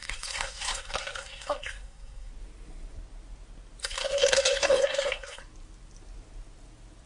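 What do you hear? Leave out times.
Apple juice poured from a carton into a plastic cup in three pours.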